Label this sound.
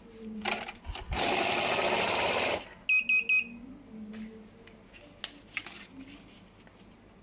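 banknote counter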